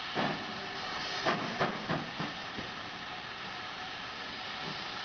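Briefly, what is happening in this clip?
GWR Manor-class 4-6-0 steam locomotive 7827 Lydham Manor pulling away with its train over a steady hiss of steam.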